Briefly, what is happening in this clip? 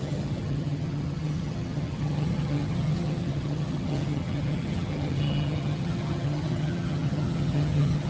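Steady low rumble that wavers slightly in level, with a few faint, brief high tones.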